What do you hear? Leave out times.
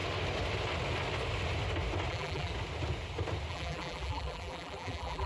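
Dump truck's diesel engine running steadily while its bed tips up, with a continuous clatter of rocks scraping and tumbling as the load slides out onto the stone pile.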